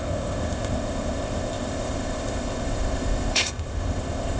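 A plunger-style solder sucker fires once, a single sharp snap about three and a half seconds in, drawing molten solder off a transistor's through-hole joint. A steady electrical hum runs underneath.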